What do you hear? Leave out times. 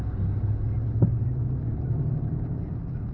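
Car driving in heavy rain, heard from inside the cabin: steady low engine and road hum with rain on the windshield.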